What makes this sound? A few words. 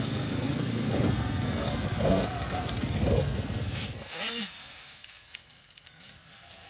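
dirt bike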